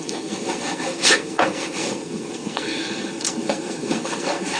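Kitchen knife cutting raw bacon on a plastic cutting board: quiet slicing and rubbing with a few light knocks of the blade against the board.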